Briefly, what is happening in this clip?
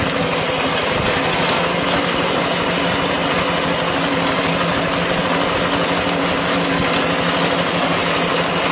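Small engine of a wheat reaper running steadily as the machine cuts standing wheat: an even engine hum with a few light clicks.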